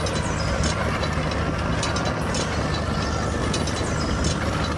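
A DIY mini tractor's motor running steadily, with irregular clicks and rattles over it.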